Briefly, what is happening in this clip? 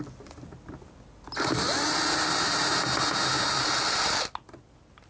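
Cordless drill-driver backing out the screws of a plastic vacuum-cleaner handle cover.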